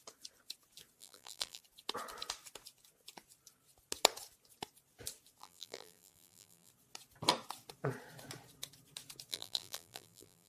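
Hands rubbing and patting a ball of wet clay to smooth its surface into an egg shape: soft, irregular taps and rubbing, with two longer rubbing passes about two seconds in and near eight seconds.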